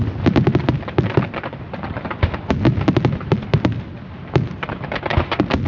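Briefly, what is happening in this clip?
Fireworks display.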